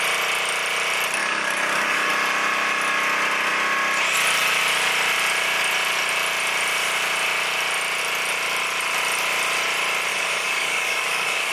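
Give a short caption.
Duromax 2700 PSI gas pressure washer's 5 HP engine running steadily while the foam cannon sprays with a steady hiss.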